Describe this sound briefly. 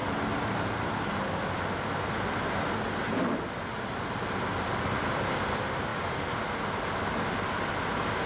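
Steady engine noise, with a few brief knocks or clanks standing out now and then.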